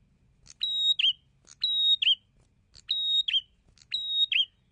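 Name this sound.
tailorbird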